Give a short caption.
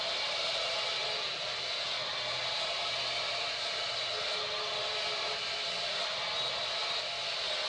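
Handheld hair dryer running steadily as it blow-dries a person's hair: a loud, even rush of blown air without a break.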